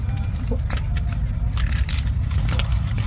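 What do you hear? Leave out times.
Steady low wind rumble on the microphone, with scattered light clicks and rustles.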